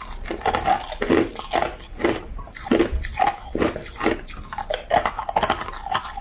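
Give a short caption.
Clear hard ice cubes crunched and chewed in a rapid, irregular run of sharp cracks, with cubes clinking against each other and a glass bowl as more are picked out.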